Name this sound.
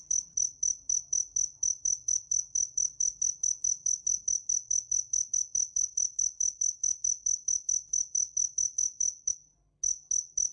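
cricket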